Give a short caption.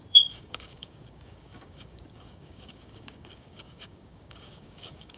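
Knitting needles working knit stitches in cotton yarn: soft, irregular little clicks and scratches as the needle tips meet and the yarn is drawn over them.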